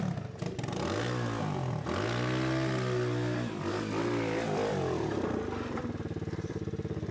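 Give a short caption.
A 125cc pit bike engine revving up and down repeatedly as it is ridden hard through skids.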